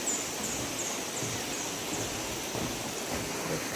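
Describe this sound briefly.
Steady rushing of a shallow river below, with soft footsteps on the bridge deck.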